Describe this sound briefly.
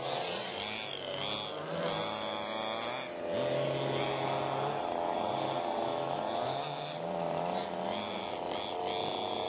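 Several 1/5-scale RC cars' small two-stroke petrol engines buzzing as they race, their pitch rising and falling over and over with the throttle, the engines overlapping.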